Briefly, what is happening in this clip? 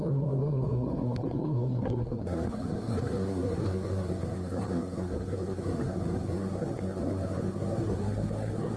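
BMW adventure motorcycle running under way on knobby Mitas E-10 tyres, engine note over wind and road noise.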